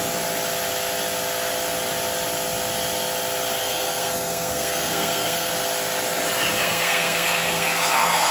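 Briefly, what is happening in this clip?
Electric pressure washer running, its water jet spraying on a motorcycle's rear chain and sprocket to rinse off degreaser-softened grime.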